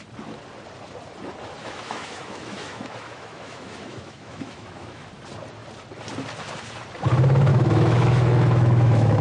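Small herd of African elephants drinking at a pool: soft water sloshing and small splashes. About three-quarters of the way in, an elephant gives a loud, low-pitched call lasting about two seconds.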